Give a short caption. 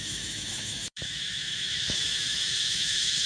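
Loud, steady chorus of insects shrilling.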